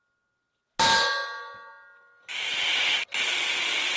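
One hammer blow on a center punch against a steel plate about a second in, a ringing metallic clang that dies away. About a second later a cordless Hilti drill starts drilling into the hard train-rail steel, running steadily with a brief stop partway.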